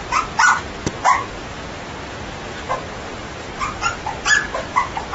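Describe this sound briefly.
Young puppies, just starting to walk, making many short, high squeaks and whimpers in quick, irregular runs.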